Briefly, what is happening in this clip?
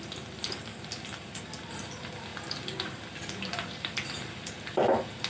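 Hot oil sizzling in a kadhai with whole spices and freshly added chopped garlic for a tadka, with small crackles and spits.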